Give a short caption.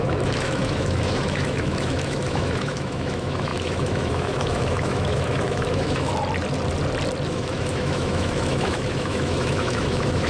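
Battered shrimp deep-frying in a wok of hot oil over a gas wok burner, the oil bubbling and sizzling steadily.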